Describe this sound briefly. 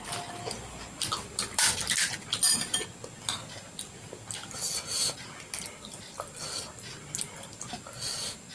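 Crisp, hollow panipuri puris being cracked open and crunched while chewing, in irregular crackles, with light clinks of a spoon against glass bowls.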